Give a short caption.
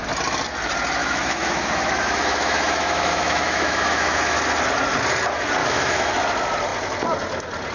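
LuAZ-969 off-roader's air-cooled V4 engine idling steadily just after being started.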